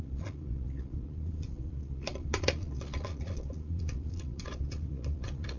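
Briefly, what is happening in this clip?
Light, irregular clicks and taps of a wire being fitted and fastened into the coil terminal of an ABB contactor, over a low steady background hum.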